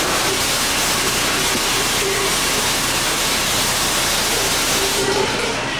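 Tap water running hard into a sink, a steady hiss that stops about five seconds in and starts again near the end.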